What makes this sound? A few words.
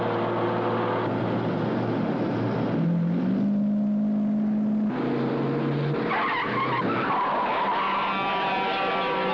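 car engine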